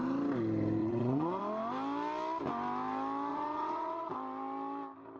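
A high-performance car engine accelerating hard, its revs climbing steadily through the gears with three quick gear changes, each a brief break in the sound. About five seconds in, the engine note falls away as the driver lifts off.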